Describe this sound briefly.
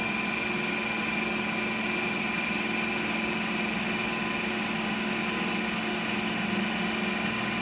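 Ninja Creami ice cream maker's motor starting with a quick rising whine as it spins its blade into a frozen pint of pineapple base.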